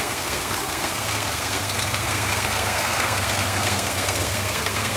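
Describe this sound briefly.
Heavy rain of a sunshower cloudburst falling steadily on pavement and lawns, a constant hiss.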